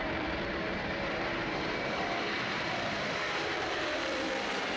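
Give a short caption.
A large airplane's engines passing close by.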